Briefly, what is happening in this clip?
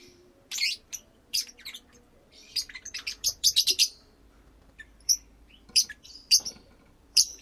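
A flock of lovebirds chirping: many short, shrill calls in rapid bursts.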